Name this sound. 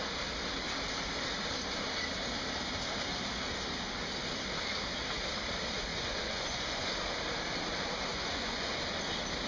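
freight train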